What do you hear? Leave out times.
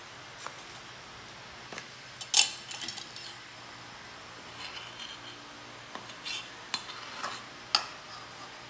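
Metal measuring cup clinking and knocking against a ceramic bowl and a stainless steel mixing bowl while flour is scooped, levelled and tipped out. Scattered light clinks.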